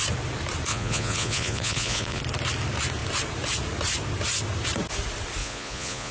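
A hand peeler scraping the skin off a firm green fruit in short, quick strokes, about two a second, with a sharp click about five seconds in. A low steady hum runs underneath and stops at the same point.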